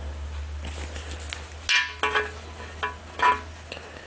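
Metal engine parts clinking as they are handled: one sharp clink just before two seconds in, then a few lighter ringing clinks, over a steady low hum.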